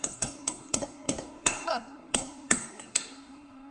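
A metal spoon clinking against a small bowl and the pan while scooping out butter: quick sharp clicks, each with a brief metallic ring, about three a second, thinning out in the last second.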